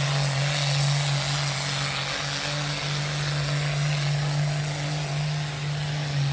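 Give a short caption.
Diesel pickup truck in a truck pull.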